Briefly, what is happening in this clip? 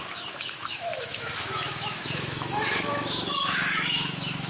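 Chickens calling on and off.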